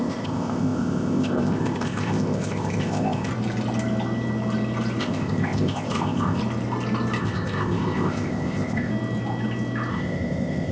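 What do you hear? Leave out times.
A bag of steeped grain drains over a stainless steel brew kettle, with wort dripping and trickling back into the pot over a steady low hum.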